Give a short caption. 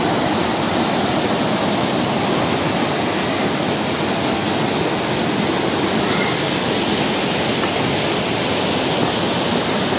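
A fast mountain river rushing and cascading over rocks, snowmelt water pouring through a narrow canyon, a steady loud roar of water.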